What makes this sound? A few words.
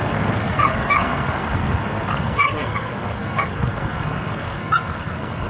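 traffic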